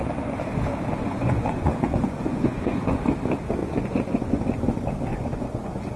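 Footsteps clicking on stone paving, over a steady low hum of city traffic and people, with a burst of irregular clattering knocks in the middle.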